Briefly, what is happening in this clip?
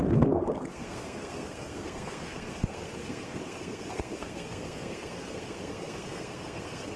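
Spa hydromassage jets churning pool water in a steady rush.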